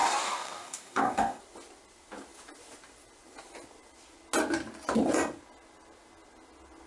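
Aerosol spray hiss trailing off, then two short knocks. About four and a half seconds in comes a quick cluster of metallic clicks and knocks as a coil-sprung bicycle saddle and its clamp are handled onto a chrome seat post.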